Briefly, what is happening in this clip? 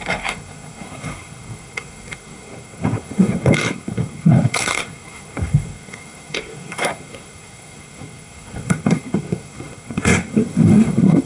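Plastic K'nex rods and connectors being handled and clicked together on a wooden table.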